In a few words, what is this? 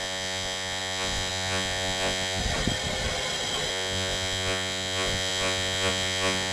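steam locomotive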